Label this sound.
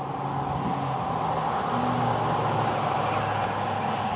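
vehicle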